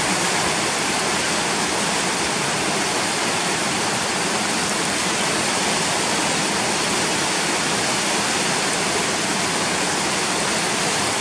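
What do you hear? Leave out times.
Fast mountain river running over rapids and rocks: a steady, full rush of water, broken by two momentary dropouts.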